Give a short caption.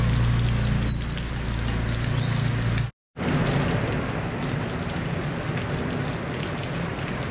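Heavy rain falling steadily.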